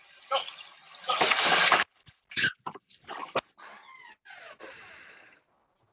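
Outdoor audio of a phone video played through a Zoom screen share: a loud burst of rushing noise, then a few short sharp sounds and two longer calls, cutting off suddenly near the end.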